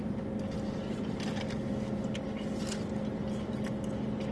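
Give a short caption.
Steady idling hum of a parked vehicle, heard inside the cabin, holding two even tones. Faint chewing clicks come and go over it.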